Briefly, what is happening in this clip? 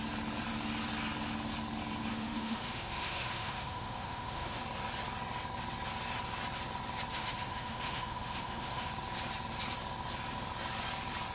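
Airbrush hissing steadily as it sprays, over the steady hum of a small piston airbrush compressor running.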